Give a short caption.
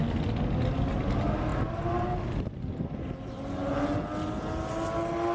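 Race car engines at speed: a first car's engine climbs in pitch.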